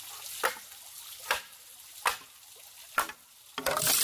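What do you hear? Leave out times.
Bamboo poles being handled and struck with a knife, a run of sharp wooden knocks and clatters over a steady hiss.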